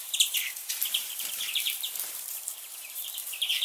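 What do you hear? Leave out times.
A flock of small songbirds chirping constantly, many short high calls overlapping.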